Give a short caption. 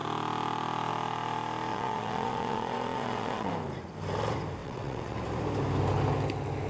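Lifted 4x4 truck's engine revving hard in a mud hole.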